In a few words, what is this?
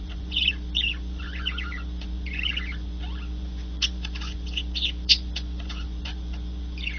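budgie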